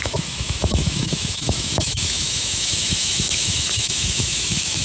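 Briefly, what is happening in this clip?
Wood campfire burning: scattered crackles and pops from the logs over a soft hiss.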